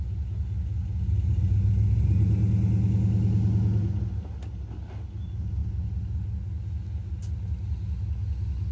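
Dodge Dakota pickup's engine running, swelling to a louder, heavier drone for about three seconds as it pulls on tow chains against a car left in park, then dropping back to a steady idle. Two brief sharp clicks follow later.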